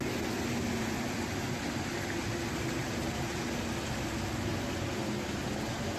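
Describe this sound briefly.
Diesel engines of heavy, loaded multi-axle dump trucks labouring up a muddy slope, the engine note rising and falling as they pull.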